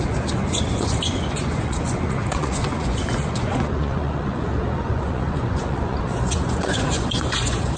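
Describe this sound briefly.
Tennis balls struck by rackets and bouncing on a hard court.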